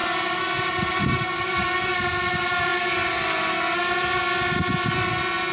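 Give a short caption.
DJI Mavic Air quadcopter hovering, its propellers making a steady high-pitched whine of several tones over a hiss.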